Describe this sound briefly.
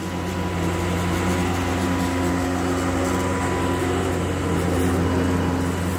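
Boat engine running steadily.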